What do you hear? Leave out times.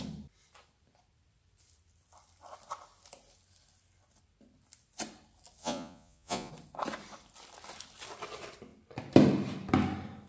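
Hands squeezing, pressing and stretching slime in a plastic box: irregular sticky crackling and popping from air bubbles in the slime, and tearing sounds as it is pulled apart, coming in bursts with a few quiet pauses.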